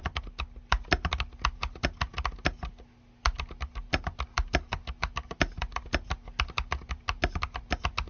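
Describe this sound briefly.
Fast typing on a stock Keychron V7 70% mechanical keyboard with Gazzew U4Tx tactile switches on 65 g springs and PBT keycaps.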